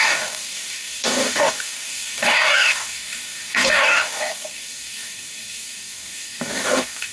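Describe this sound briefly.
Spatula stirring and tossing penne pasta in a frying pan: a dozen or so scraping strokes.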